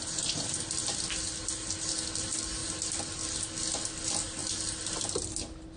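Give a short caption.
Tap water running into a stainless steel sink and splashing, with a towel being wetted under the stream.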